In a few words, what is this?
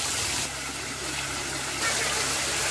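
waterfall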